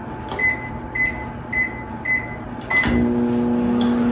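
Microwave oven keypad beeping five times, about half a second apart, as the cooking time is entered and started. About three seconds in, the oven starts running with a steady low hum.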